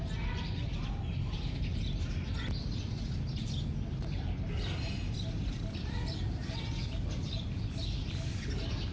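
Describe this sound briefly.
Small birds chirping on and off over a steady low background hum.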